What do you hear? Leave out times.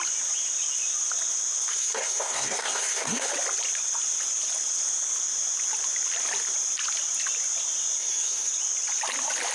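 Water splashing beside the boat as a hooked patin catfish is brought to the landing net.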